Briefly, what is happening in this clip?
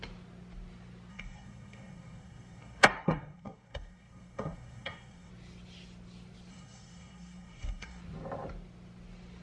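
A rolling pin with wooden handles rolling out bread dough on a granite countertop.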